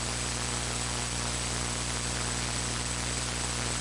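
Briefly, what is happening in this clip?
Steady electrical hum and hiss from a faulty audio recording.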